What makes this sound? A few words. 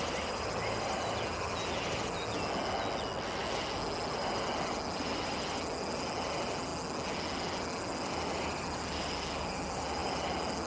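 fishing reel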